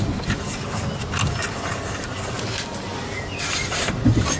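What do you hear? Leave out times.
Scattered clicks and knocks from the Evolution R255SMS sliding mitre saw being adjusted by hand: the bevel lock is worked and the head set to an angle.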